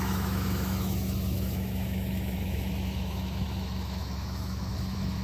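Small ride-on rice combine harvester running steadily while cutting, a low even engine drone that gets slightly quieter in the second half.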